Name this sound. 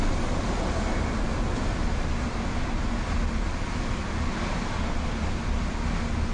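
vehicle interior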